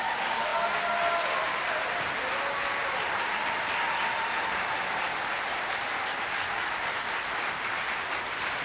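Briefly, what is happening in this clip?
A large concert hall audience applauding steadily, with a few voices shouting and cheering over the clapping.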